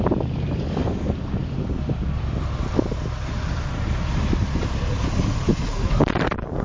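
Vehicles driving past on a snow-covered street: an SUV's engine hums low and steady, then a heavy dump truck goes by, its engine and tyre noise building to the loudest point about five and a half seconds in. Wind buffets the microphone, and the noise drops off sharply about six and a half seconds in.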